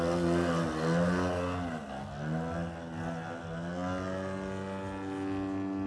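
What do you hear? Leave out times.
Radio-controlled Edge 540 aerobatic model plane's engine and propeller in flight, the pitch dipping and rising again several times as it throttles and swoops through manoeuvres.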